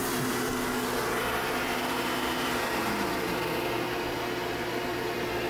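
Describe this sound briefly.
A shop vacuum and a CNC trim router run steadily together.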